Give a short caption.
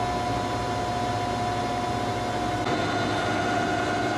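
Radial arm drill press running.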